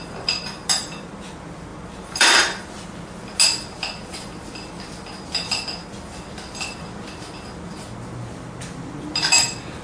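Metal clinks and knocks as a split rim half of an electric scooter wheel is handled and worked out of the tire: about ten sharp hits, some ringing briefly, the loudest about two seconds in and a short cluster near the end.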